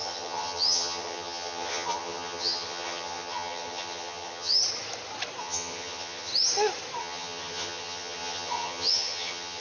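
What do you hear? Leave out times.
A bird calling over and over outdoors.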